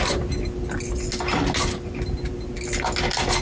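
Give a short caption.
Pliers snipping and stripping thin low-voltage wire: scattered small clicks, snips and scrapes at an uneven pace. A faint steady hum sits underneath.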